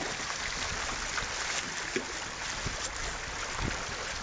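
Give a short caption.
Water hissing and rushing steadily along the hull of a sailing canoe under way, with an irregular low buffeting of wind on the microphone.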